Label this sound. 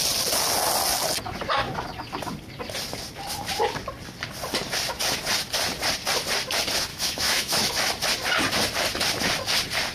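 hose spray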